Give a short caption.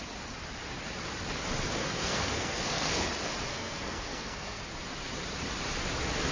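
Sea waves washing in.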